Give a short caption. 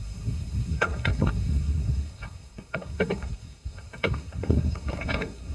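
Heavy half-inch steel backhoe thumb and its pins clanking as the thumb is pushed up by hand into its retracted position and pinned. Irregular metallic knocks and clanks.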